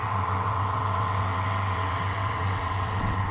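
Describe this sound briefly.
Irrigation pump truck's engine running steadily, a constant low hum with a faint steady whine, under wind rustling through sugarcane leaves.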